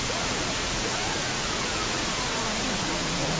This Sound I Create This In Audacity
hi
Radio, Noise, Sound, Static, Hurricane, Warning